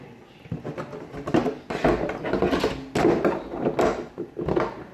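Plastic body shell of a WLToys K939 RC truck being handled and set down over its chassis: a run of light plastic knocks and clicks, the sharpest about three and four seconds in and just before the end.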